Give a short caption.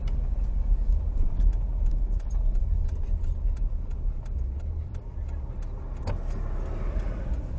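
A vehicle driving along a dirt and gravel road, heard from a camera mounted on it.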